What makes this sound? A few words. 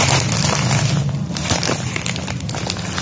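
plastic bag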